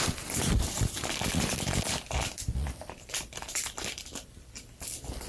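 A small child's fingers crinkling and tearing at a thin plastic toy wrapper as it is pulled open. The crackles come irregularly, busiest over the first two and a half seconds and thinning out after that.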